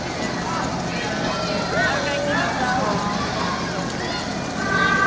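A vehicle horn sounds one steady two-note chord for just over a second near the end, over people talking in the street.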